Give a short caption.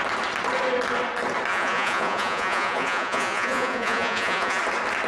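Audience applause: many hands clapping, dense and steady.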